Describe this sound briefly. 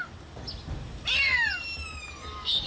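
Kitten meows.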